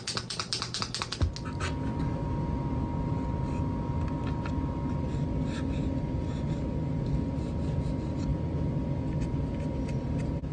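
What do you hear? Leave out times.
A liquid chrome paint marker being shaken.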